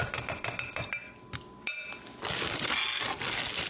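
Metal measuring cup rapped quickly against the rim of a glass mixing bowl to knock out packed brown sugar: a rapid run of about ten ringing clinks, then one more clink about one and a half seconds in. The plastic brown-sugar bag then crinkles for over a second.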